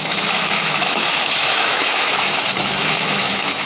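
Pickup truck driving slowly through mud and slush: a steady wet hiss of the tyres over a low engine hum, with a few light clicks.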